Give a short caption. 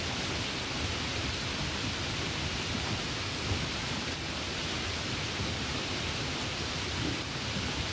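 Light rain falling steadily: an even, unbroken hiss.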